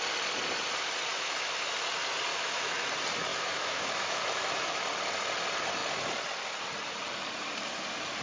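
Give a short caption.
Ford F-450 truck engine idling steadily, heard close with the hood open.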